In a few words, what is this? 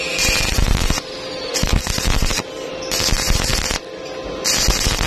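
welding arc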